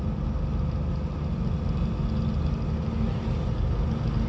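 Container lorry's diesel engine running steadily on the highway, heard from inside the cab, with a low hum and road noise.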